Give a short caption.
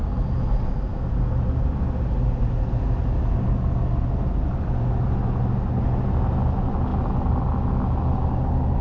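Steady engine and road drone heard inside a moving vehicle's cabin, low and continuous.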